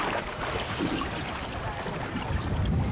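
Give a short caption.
Outdoor wind buffeting the camcorder microphone over open water, a steady rushing hiss with low rumbling gusts.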